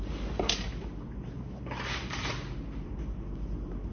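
Handling of camera accessories and their packaging: a sharp click, a rustle lasting about half a second, then another sharp click near the end, over a steady low hum.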